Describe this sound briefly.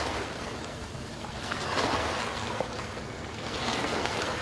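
Waves breaking and washing up a shore.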